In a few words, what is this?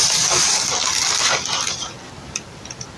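plastic bag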